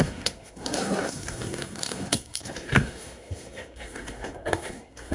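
A box cutter slitting the packing tape along a cardboard shipping box, then the cardboard flaps being pulled open and folded back: scraping, tearing and rustling with a few light knocks, one sharper knock about three seconds in.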